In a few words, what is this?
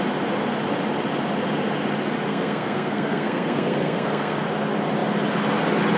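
machinery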